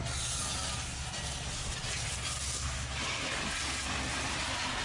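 Garden hose spraying a jet of water onto a truck's alloy wheel and tire to wet it, a steady hiss and splatter that starts abruptly just after the start.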